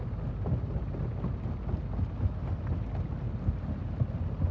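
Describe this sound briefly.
Stone crusher machine running and crushing rock: a steady heavy low rumble with constant irregular knocks and crackles.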